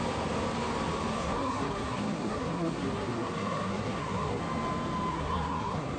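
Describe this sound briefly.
Steady rush of wind and sea water from the deck of a moving ship, with a low steady hum underneath.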